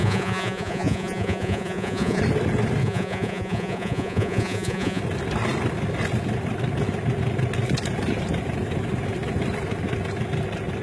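Fishing boat's engine idling steadily, with water and wind noise around it.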